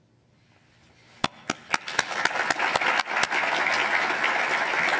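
Audience applauding: a few separate claps about one and a half seconds in, quickly swelling into steady applause.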